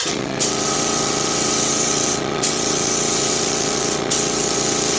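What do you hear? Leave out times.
Iwata LPH 80 spray gun hissing as it sprays paint in repeated passes, the air flow dipping and starting again between passes.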